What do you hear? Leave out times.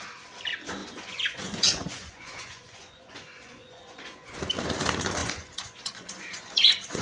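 Budgerigars in an aviary giving scattered short chirps that slide up and down, with wings fluttering.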